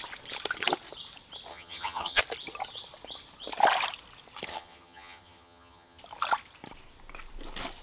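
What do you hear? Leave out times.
Water splashing and sloshing in a shallow stream.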